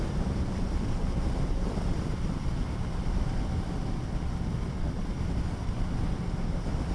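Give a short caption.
Steady wind rush over the microphone at highway speed. Beneath it, the Suzuki B-King's 1340 cc inline-four engine runs at an even cruise, a low hum that is quiet for such a fast bike.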